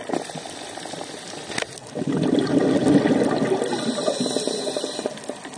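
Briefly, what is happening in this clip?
Scuba diver breathing through a regulator.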